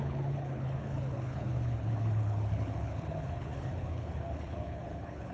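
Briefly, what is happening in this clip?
Monster truck's supercharged V8 engine running loud in an arena, its low note swelling and easing off several times.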